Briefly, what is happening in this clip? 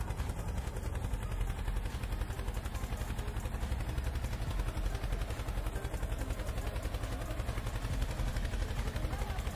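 Fast, steady engine-like chugging with a heavy low rumble, like a tractor engine running, continuing unbroken while the homemade toy tractor tows the two others.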